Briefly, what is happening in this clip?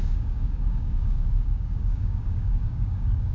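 Steady low rumble of a car moving slowly, heard from inside the cabin.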